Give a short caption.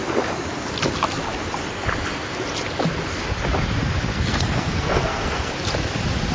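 Water splashing and dripping in small irregular splashes around a kayak being paddled, over a steady wash of sea water and wind rumble on the microphone.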